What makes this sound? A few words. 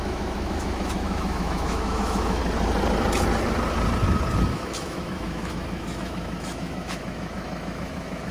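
engine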